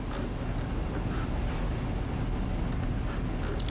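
Steady low rumble of background noise, with a few light clicks about a third of a second in, around three seconds in and near the end.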